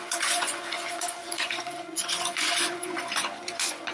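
Plastic packaging crinkling and rustling in short irregular bursts as bagged plant cuttings are handled and unwrapped, over a faint steady hum.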